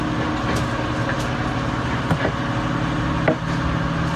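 Hankyu electric train coasting slowly into a station, heard from the driver's cab: a steady hum with a few low tones. A short click comes a little over two seconds in, and a louder, sharper clack about three and a half seconds in.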